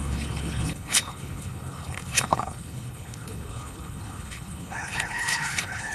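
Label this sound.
rooster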